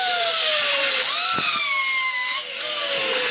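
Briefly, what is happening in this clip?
Handheld electric drill drilling holes to screw in an aluminium sliding-window frame.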